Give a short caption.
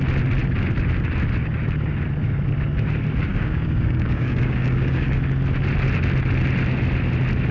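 Motorcycle engine running steadily at road speed, its engine note stepping in pitch a few times, under heavy wind noise buffeting the onboard camera's microphone.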